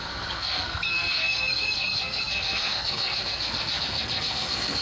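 Märklin model train running along its track, heard from a camera riding on a wagon: a steady, fast clatter of wheels and motor. A thin high squeal joins in from about one to two and a half seconds in.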